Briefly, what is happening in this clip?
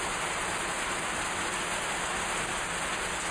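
Heavy rain pouring down steadily, an even hiss that holds the same level throughout.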